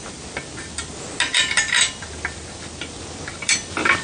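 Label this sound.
hex key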